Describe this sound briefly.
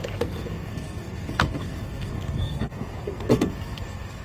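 Fuel pump nozzle handled and pushed into a vehicle's filler neck: a few plastic-and-metal clicks and knocks.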